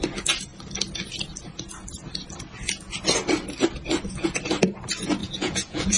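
Close-miked eating sounds: wet chewing and mouth smacking, with fingers tearing and picking meat off a spicy braised head. Irregular quick clicks and squelches that grow busier and louder about halfway through.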